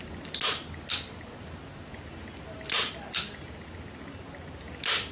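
Smith & Wesson Airweight .38 revolver dry-fired on snap caps: three sharp metallic clicks of the hammer falling, about two seconds apart. Each is followed about half a second later by a softer click.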